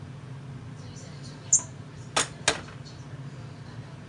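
Three sharp knocks, the last two close together, as a candy apple is turned in a stainless steel pot of hot sugar syrup and strikes the pot, over a steady low hum.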